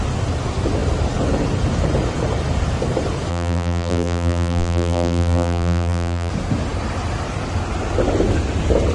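White water rushing down a concrete river chute, a loud, steady rush heard from right beside the falling water.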